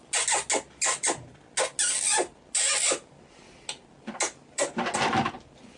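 Wet kissing and sucking smacks as an African grey parrot works its beak against a woman's lips: a string of about ten short, sharp smacks with brief pauses, a longer, rougher one near the end.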